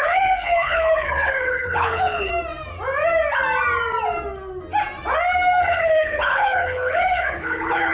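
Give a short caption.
A man and a poodle howling together.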